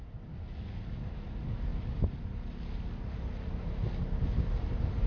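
Wind buffeting the microphone on a pontoon boat under way, over the steady hum of its Yamaha 85 three-cylinder two-stroke outboard and water noise. Two short thumps come about a quarter of a second and two seconds in.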